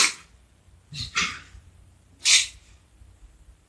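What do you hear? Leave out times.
A person's short, sharp breaths or huffs, four in all.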